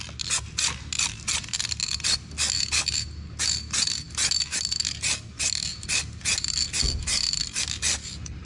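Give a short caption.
Aerosol spray-paint can hissing in many short bursts as spots are touched up, with brief pauses between runs of bursts. A low steady rumble sits underneath.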